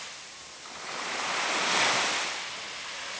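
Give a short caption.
Surf washing onto a sandy beach.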